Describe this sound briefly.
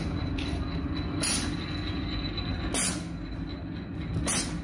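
Automatic broom-stick threading machine running its cycle.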